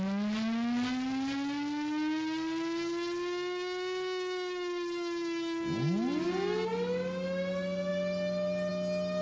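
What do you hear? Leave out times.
A loud siren with many overtones.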